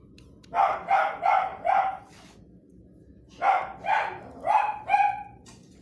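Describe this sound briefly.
A dog barking in two quick runs of about four barks each.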